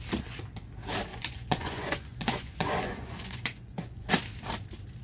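Plastic pallet stretch wrap crackling and crinkling as it is pulled and cut with a box cutter, in scattered sharp crackles, with light knocks of cardboard boxes.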